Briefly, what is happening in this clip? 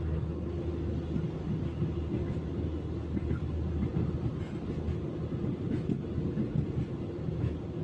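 Garib Rath express train on the move.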